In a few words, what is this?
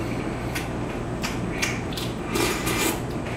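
eating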